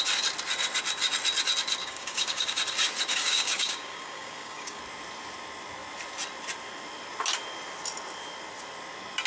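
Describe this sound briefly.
Fast, continuous hand scrubbing against the small metal parts of an oil burner's nozzle assembly as it is cleaned during a service.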